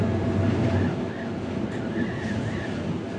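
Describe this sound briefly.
Inside a PCC streetcar under way: steady running noise of the motors and wheels on the rails, with a held whine and a few light clicks.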